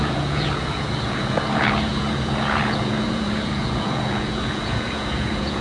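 Small single-engine propeller plane flying overhead, its engine and propeller giving a steady low drone.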